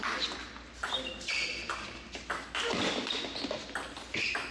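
Table tennis rally: the ball clicks sharply off the paddles and the table, about two strikes a second, some with a short ringing ping.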